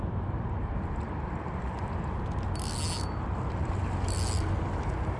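Spinning reel being wound in two short spells of whirring, one about two and a half seconds in and a shorter one a second and a half later, over a steady low wind rumble.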